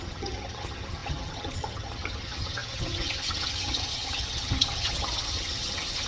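Puris (rava and maida dough discs) deep-frying in hot oil: a steady sizzling hiss with small crackles, getting a little fuller from about the middle as more discs go into the oil.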